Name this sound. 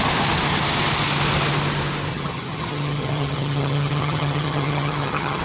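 ocean waves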